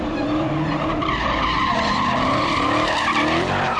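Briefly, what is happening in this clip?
A car drifting or doing donuts: tires squealing continuously over an engine held at high revs, its note wavering up and down.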